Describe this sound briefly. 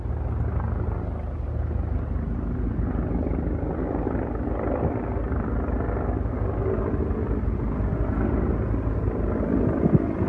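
Large helicopter flying overhead: a steady drone from the rotor and engines.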